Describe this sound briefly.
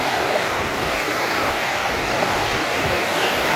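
Sea surf washing and breaking on a rocky shore: a steady rush of waves that swells a little now and then.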